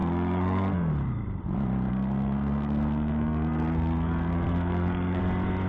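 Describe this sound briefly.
1970 Honda CB175's parallel-twin engine under way, accelerating through the gears.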